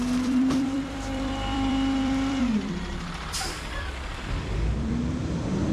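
Garbage truck's diesel engine held at raised, slowly climbing revs, dropping back about two and a half seconds in. A short sharp hiss of released air follows just after. A louder rumbling noise then builds toward the end.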